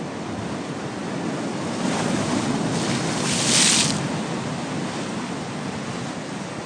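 Storm-driven sea waves breaking and surging over rocks, a steady rushing wash. The surf builds from about one and a half seconds in to a loud crash and hiss of foam about three and a half seconds in, then eases back.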